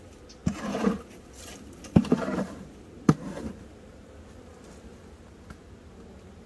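Honeybees buzzing close past the microphone at a hive: three brief loud buzzes about a second apart, each opening with a sharp tick.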